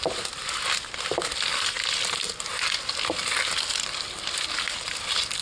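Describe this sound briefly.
Garlic being pounded with a stone pestle in a small stone mortar.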